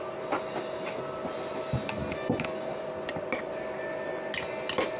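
Dishes and utensils being handled: a scattering of sharp clinks and knocks, the loudest about halfway through and near the end, over a steady hum.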